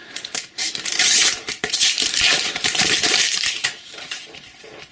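Panini FIFA 365 sticker packet being torn open and crinkled, with the stickers rustled out in hand: a run of rips and crinkles over about three seconds that dies away near the end.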